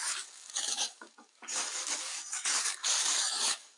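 Paper packaging rustling and crinkling in several bursts as it is handled and pulled apart, the loudest burst near the end.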